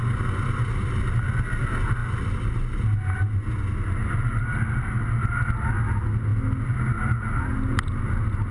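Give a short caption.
Toyota 86/Scion FR-S's 2.0-litre flat-four engine pulling hard on track, heard from inside the cabin over road and wind noise.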